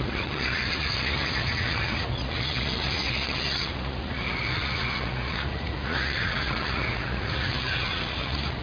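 Custom Wild Willy RC rock crawler working its way over loose rocks, its electric motor and gears whirring in short bursts of throttle, each lasting a second or two, over a low steady hum.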